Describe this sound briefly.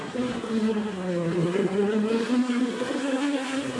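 Opel Adam rally car's engine at full attack through a street stage.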